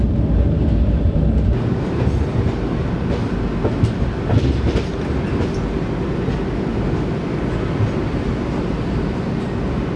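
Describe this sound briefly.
Passenger train running, heard from inside the carriage: a steady low rumble with clickety-clack of the wheels on the rails.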